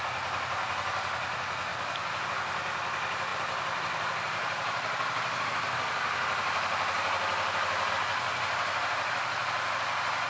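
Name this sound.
motorcycle engine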